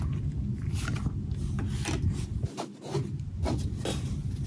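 Trading cards being handled: a few short rustling slides and light taps of card stock as a card is laid on the table and the stack is shuffled in the hands, over a low steady hum.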